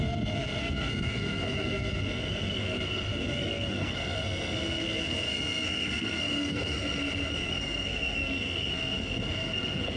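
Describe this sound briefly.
Dutch NS electric multiple-unit passenger train running along the platform: a steady high electric whine over the rumble of wheels on the rails.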